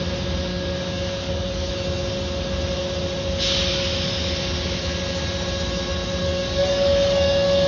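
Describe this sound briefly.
Automatic car wash machinery heard from inside the car.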